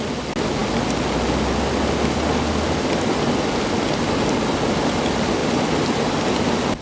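Steady hiss of falling rain, with a brief dropout about half a second in; it cuts off sharply near the end.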